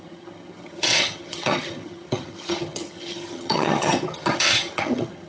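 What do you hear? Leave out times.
Metal clicks and clinks from a reloading press being worked and 9mm cartridges handled in it.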